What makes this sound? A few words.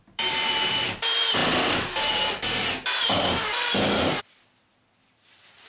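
drill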